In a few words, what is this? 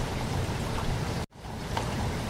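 rain ambience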